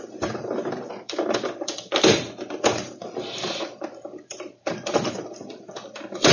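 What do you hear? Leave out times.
Control knobs being worked and pulled off the front panel of a Philips N4308 reel-to-reel tape recorder: irregular clicking, rattling and scraping of the knobs on their shafts, with four loud sharp clicks spread through.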